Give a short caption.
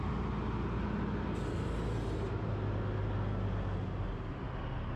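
Kenworth semi truck driving, heard from outside the cab: loud wind and road noise over the diesel engine's drone.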